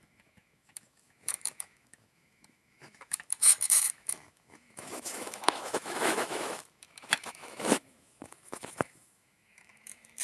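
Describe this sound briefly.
Plastic LEGO pieces being handled: scattered small clicks and scrapes of bricks.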